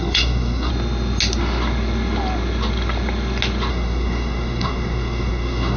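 Two sharp metal clicks about a second apart, then a fainter third one, from a 1911 pistol's hammer and sear mechanism as the hammer is cocked and the trigger is tested on the bare frame.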